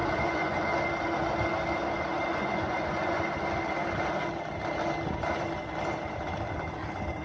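Drill press running, its twist drill cutting a hole through thick steel plate, with a steady whine over the grinding of the cut.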